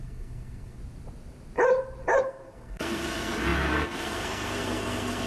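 A dog barks twice, about two seconds in, the two barks half a second apart. From about three seconds in, a steady engine hum runs.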